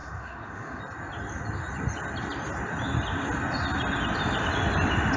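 An approaching train, its rumble growing steadily louder, with small birds chirping over it.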